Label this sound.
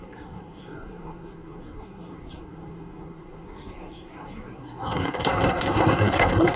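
sewing machine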